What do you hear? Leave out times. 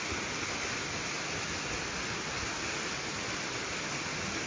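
Kinchkha waterfall: a steady, even rush of water falling from a high cliff.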